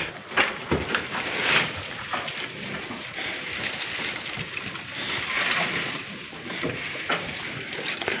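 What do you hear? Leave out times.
Hay rustling and crackling as it is handled, with irregular scattered clicks.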